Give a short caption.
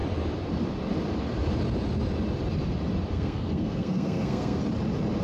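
Chengdu Metro Line 2 train moving alongside the platform at close range: a loud, steady rumble of wheels and running gear, with two brief dips in the noise.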